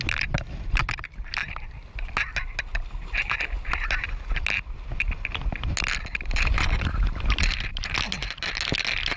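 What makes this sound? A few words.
fish splashing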